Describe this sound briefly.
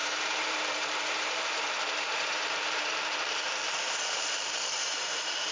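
Electric sliding compound mitre saw running at full speed and cutting through a 12 mm primed pine lining board.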